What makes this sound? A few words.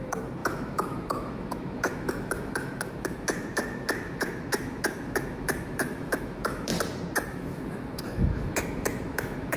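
clicks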